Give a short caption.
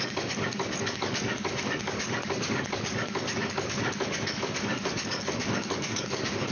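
Old Ruston Hornsby-pattern desi diesel engine running steadily, a loud, dense mechanical clatter that does not let up.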